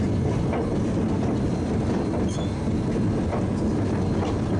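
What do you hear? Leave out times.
Southern Railway 630, a 2-8-0 steam locomotive, running along the line, heard from inside its cab: a steady, loud clatter and rumble of the moving engine on the rails.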